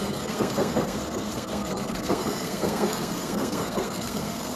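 Stir-fried noodles sizzling steadily in a steel wok as a wooden spatula stirs them, over a low steady hum.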